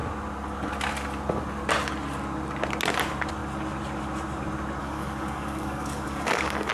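A steady low hum with several short, sharp clicks and knocks scattered through it, the loudest pair near the end: kitchen handling at a pan of simmering chicken stock as salt is sprinkled in by hand.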